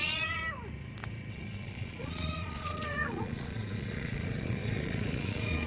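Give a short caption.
Domestic cat meowing over and over, the calling meows of a mother cat to her kittens. About four long, drawn-out meows with a wavering pitch alternate with shorter meows in between.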